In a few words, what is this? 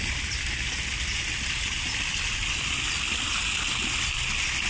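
birds and stream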